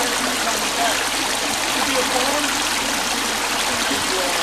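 A rocky creek running over stones: a steady, even rush of water.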